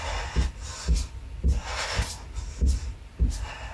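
Soft, regular thuds of feet landing on a yoga mat during mountain climbers, nearly two a second.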